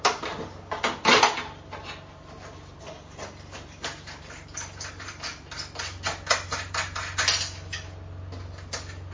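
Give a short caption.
Small adjustable wrench clicking and clinking against a nut and the sheet-metal base of a Vatti electric cooktop as a retaining nut is loosened and taken off.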